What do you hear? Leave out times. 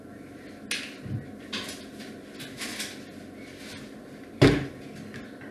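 Handling noise at the neck of a large plastic carboy: a few short knocks and clicks.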